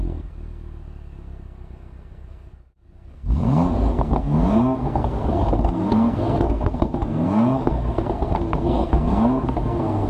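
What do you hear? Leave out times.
Sports car engine and exhaust revved repeatedly. A rev dies away.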